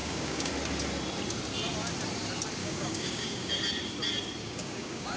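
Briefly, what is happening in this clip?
Roadside traffic ambience: a steady rumble of passing vehicles.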